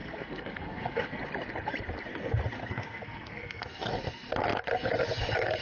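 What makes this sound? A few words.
water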